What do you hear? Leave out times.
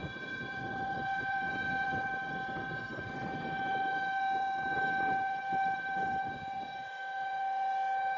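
Federal Signal 2001-SRNB rotating electromechanical siren sounding a steady single-tone alert, its loudness swelling and fading as the horn turns.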